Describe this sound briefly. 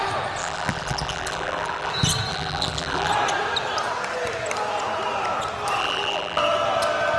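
Volleyball being struck and landing several times with sharp slaps, amid players' shouted calls echoing in a large gymnasium.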